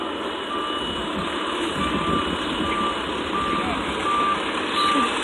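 Fire engine's backup alarm beeping at a steady pace, about three beeps every two seconds, over the running of its diesel engine: the truck is in reverse.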